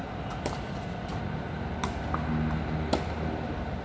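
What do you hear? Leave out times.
Tennis ball being struck by rackets and bouncing during a rally: a few sharp pops.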